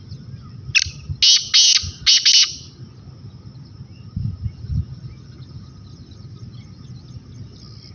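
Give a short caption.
A caged male black francolin calling.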